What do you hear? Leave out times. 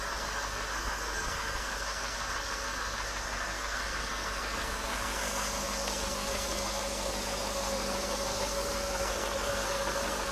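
AM General 6.5-litre V8 diesel of a 1995 M998 Humvee idling steadily.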